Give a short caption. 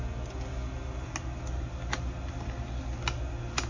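Scattered light clicks and taps, about six in all, from stickers and planner pages being handled on a desk, over a faint low hum.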